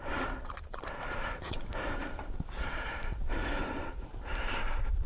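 Miniature Australian Shepherd lapping water from a steel bowl, then panting in a steady rhythm, about two breaths a second.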